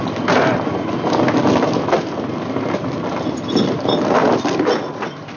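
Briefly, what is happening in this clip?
Deck machinery of a small stern dragger shooting its trawl: a steady mechanical running noise with loud metallic clanks and rattles of chain and the wooden trawl door against the gallows.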